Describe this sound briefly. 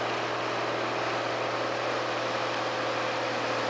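Heavy engine running steadily, with a dense rushing noise over it, at an even level throughout.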